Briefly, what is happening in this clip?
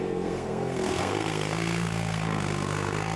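Side-by-side off-road vehicle engines running and revving as they climb a rocky dirt trail.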